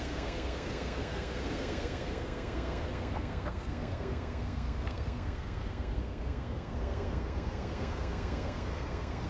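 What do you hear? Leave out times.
Wind buffeting the microphone over the steady rush of a ferry's wake churning past the hull.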